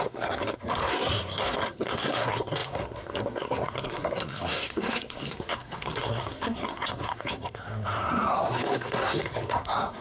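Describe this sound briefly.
A person eating crispy fried chicken in big, close-miked bites: repeated sharp crunches of the fried coating mixed with wet chewing.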